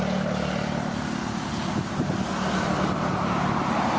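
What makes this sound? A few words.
engine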